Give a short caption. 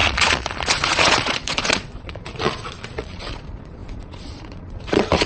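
Plastic wrappers of instant noodle packets crinkling in irregular bursts as they are handled and stacked, with a few light knocks of instant noodle cups being set into a plastic basket.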